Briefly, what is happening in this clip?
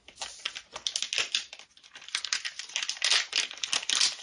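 The wrapper of a 2008-09 Fleer basketball card pack crinkling and tearing as it is pulled open by hand.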